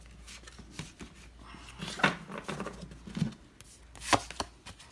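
Tarot cards being handled: cards sliding and rubbing against each other, with a few sharp clicks and taps, the loudest about two and four seconds in.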